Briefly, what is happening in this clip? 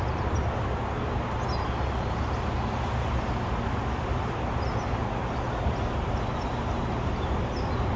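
Two metal-tube wind chimes ringing as the wind sways them.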